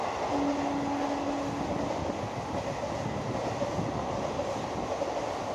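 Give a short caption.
An Indian Railways WAP4 electric locomotive's horn sounds a series of blasts as the express approaches at nearly 100 km/h: two short ones.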